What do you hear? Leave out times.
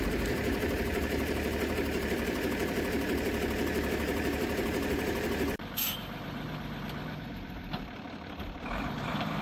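Vehicle engines heard across several edits: a snowmobile running.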